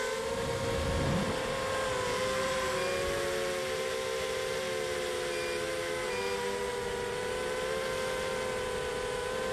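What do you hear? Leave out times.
The four RCTimer 2300 kV brushless motors and 5x4 props of a ZMR 250 FPV racing quadcopter whining in flight, heard from the onboard camera: several close tones waver up and down together as the throttle changes.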